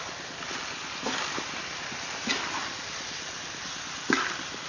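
Chicken and cactus strips sizzling steadily in a wok while a metal spatula stirs them, scraping and knocking against the pan about four times.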